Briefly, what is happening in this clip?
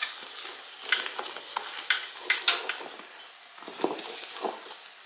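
Wooden spatula folding meringue into batter in a stainless steel bowl: irregular scrapes and light taps of the spatula against the metal.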